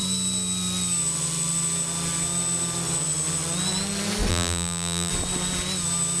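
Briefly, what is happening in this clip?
Quadcopter's electric motors and propellers whining steadily in flight, the pitch shifting a little as the motors adjust.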